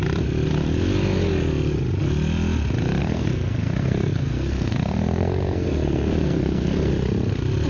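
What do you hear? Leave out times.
Enduro motorcycle engine heard from on the bike, revving up and down over and over as it rides off-road through mud and water.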